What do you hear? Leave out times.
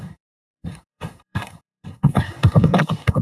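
Typing on a computer keyboard.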